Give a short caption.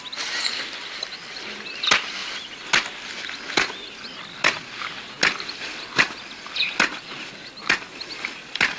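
Machete chopping maize stalks and leaves laid on the ground.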